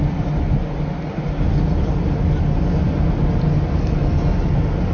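Steady low rumble of a large ferry's engines, heard from the open deck while it is under way.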